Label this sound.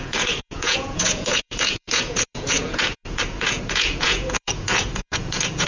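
spoon scraping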